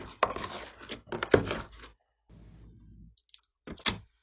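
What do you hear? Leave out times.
Hands kneading and folding glossy white slime mixed with foam beads, making a quick, irregular run of sticky wet clicks and pops as the slime is squeezed and pulled.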